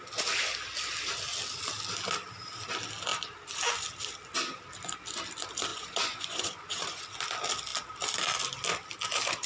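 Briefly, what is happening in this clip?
Plastic bubble wrap crinkling and crackling as hands grip and pull at it.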